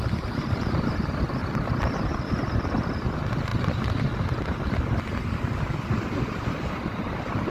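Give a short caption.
Wind rushing over the microphone along with engine and road noise from a moving motorcycle.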